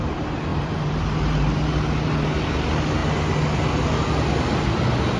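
Road traffic: a bus engine running with a steady low hum over an even background hiss.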